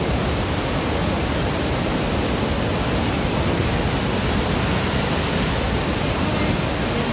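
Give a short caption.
Flooded river of muddy water rushing through rapids, a loud steady rush with no letup.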